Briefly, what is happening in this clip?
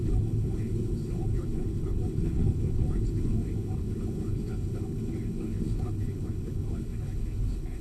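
Car driving slowly, with low engine and tyre rumble heard from inside the cabin.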